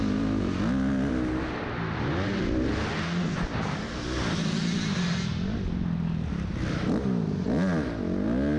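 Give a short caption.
Motocross bike engine revving hard and easing off again and again under racing throttle.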